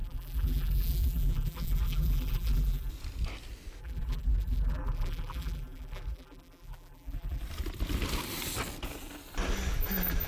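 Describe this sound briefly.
Intense Tracer mountain bike ridden down a dusty dirt singletrack: wind rumbling on the camera microphone over the hiss of tyres on loose dirt, with small clicks and rattles from the bike.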